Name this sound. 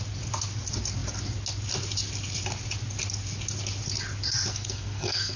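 cockroach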